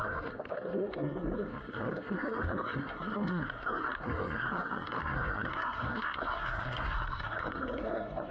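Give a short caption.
Underwater sound picked up by a camera beneath the sea.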